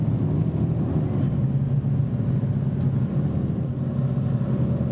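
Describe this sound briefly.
Nissan S14 Silvia drift car's engine revving up and down through a drift.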